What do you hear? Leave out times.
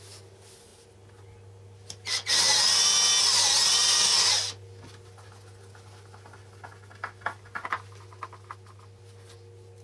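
Hand work on laminate boards and an aluminium rail.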